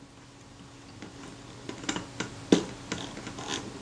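Small mechanism of a Kodak Retina IIa camera being worked by hand at its top plate: a run of small, irregular sharp clicks starting about a second in.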